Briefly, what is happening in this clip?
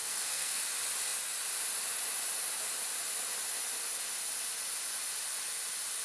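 Harbor Freight Titanium 65 amp plasma cutter, turned all the way up to 65 amps, cutting through a steel hammer head just over an inch thick.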